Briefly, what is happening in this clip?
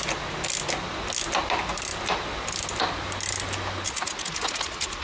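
Ratchet wrench clicking in irregular short runs, with clinks of the socket and extension, as a spark plug is loosened and drawn out of a motorcycle cylinder head.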